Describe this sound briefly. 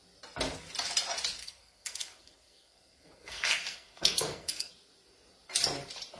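A spoon scraping and clinking against a frying pan and a serving plate as gnocchi are dished up: short, irregular scrapes and clinks with pauses between.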